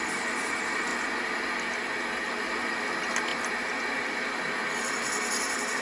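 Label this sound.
lathe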